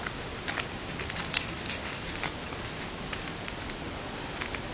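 Origami paper being folded and creased by hand: scattered soft crackles and rustles with a few sharper ticks, the loudest about one and a half seconds in.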